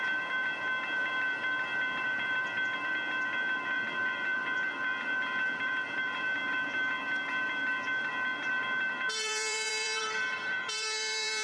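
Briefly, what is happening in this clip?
Railroad crossing warning bells ringing in a steady, rapid rhythm.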